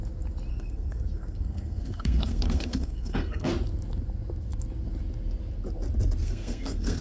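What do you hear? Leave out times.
Rabbit biting and chewing watermelon flesh: faint, quick, moist crunching clicks, with a few louder knocks.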